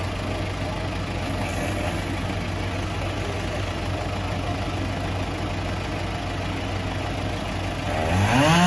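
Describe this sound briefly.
Tow-behind wood chipper's engine idling steadily.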